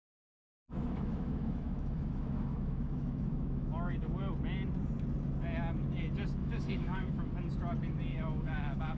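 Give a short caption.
Cabin noise inside a moving Morris Minor: the car's four-cylinder engine and road noise run steadily with a constant low hum.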